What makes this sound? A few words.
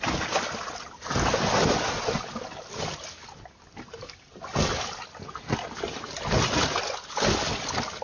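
fish splashing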